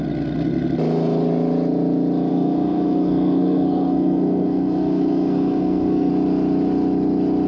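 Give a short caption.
Turbocharged Subaru's engine heard from inside the cabin while driving, holding a steady pitch.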